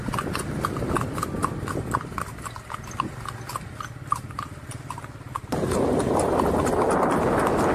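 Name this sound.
horse hooves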